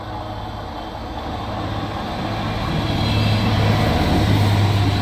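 A Stadler GTW diesel multiple unit passing close by: a steady low engine drone with wheel and rail rumble, building as it approaches and loudest as its central power module goes past about four seconds in.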